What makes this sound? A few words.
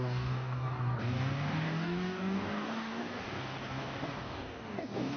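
car engine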